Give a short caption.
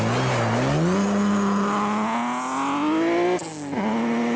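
Rally cars driving past one after another at speed, their engines revving high and falling back repeatedly through gear changes and lifts. The sound breaks off sharply a few times.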